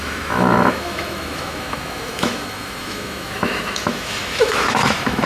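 Small plastic clicks and taps as a disposable needle tip cartridge is handled and fitted onto a microneedle RF handpiece, with a quick run of clicks near the end as it goes on. A short murmur of a voice comes about half a second in.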